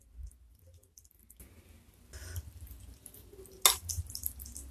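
Metal fork and spoon stirring in a bowl of meatball soup and lifting flat noodles out of the broth: faint wet sloshing and dripping, with one sharp clink of metal on the bowl a little under four seconds in.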